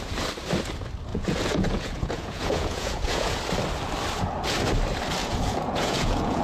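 Plastic bags, cardboard cartons and food packaging rustling and crinkling as gloved hands rummage through a plastic wheelie bin, in irregular crackles with a few sharper knocks.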